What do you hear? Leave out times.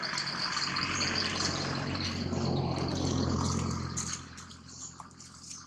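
Outdoor insect chorus: a steady high chirring runs throughout.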